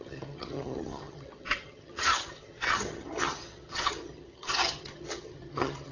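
Chewing raw celery stalk: a crisp crunch about every half second, starting about one and a half seconds in.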